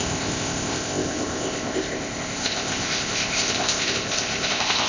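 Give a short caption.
Christ Genius Vitesse rollover car wash running over a car: a steady rush of spraying water and machinery.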